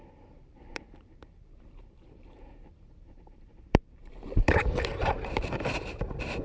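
A sharp click about four seconds in, then loud, dense rustling and scraping as reed and grass stems brush against the camera.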